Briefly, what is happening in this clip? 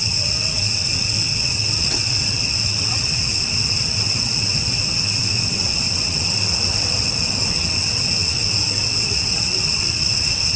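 Forest insect chorus: a continuous high-pitched buzzing drone held at two steady pitches, over a low steady rumble.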